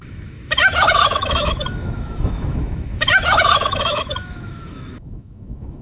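Two loud fowl-like calls, matching warbling bursts about a second long and some two and a half seconds apart, over a low rumble.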